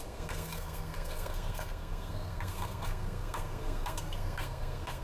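A stainless steel spoon stirs a chili and roasted-rice dipping sauce in a stainless steel mixing bowl, clicking and scraping against the bowl in light, irregular ticks.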